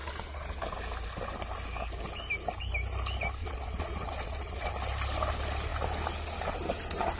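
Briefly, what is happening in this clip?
A pair of bullocks and a wooden plough wading through a flooded paddy, with the wet mud and water sloshing and splashing.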